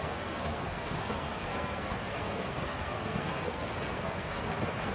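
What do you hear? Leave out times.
Water from a fountain's waterfalls pouring over brick walls into a pool: a steady splashing rush.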